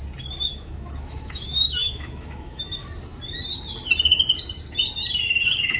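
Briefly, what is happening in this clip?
A group of babblers chattering.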